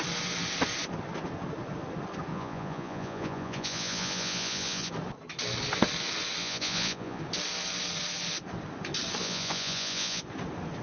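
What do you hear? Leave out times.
TIG tack-welding an aluminum cowl seam.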